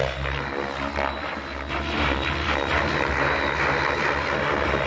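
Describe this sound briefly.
Radio-controlled helicopter flying aerobatics, its rotor blades and motor running hard at high head speed.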